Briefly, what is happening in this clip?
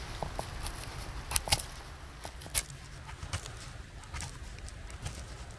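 Porcini mushroom stems being trimmed with a small knife: a dozen or so scattered sharp clicks and light handling rustles.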